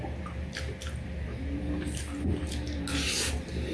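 A person eating pancit canton noodles: soft wet chewing and mouth sounds, a single knock about halfway through, and a short slurp of noodles near the end.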